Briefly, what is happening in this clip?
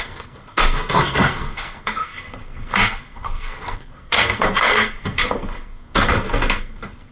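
Hands handling trading-card boxes and a metal card tin: a string of clicks, taps and rustles of packaging.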